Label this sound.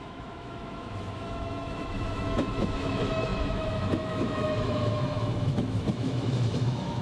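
train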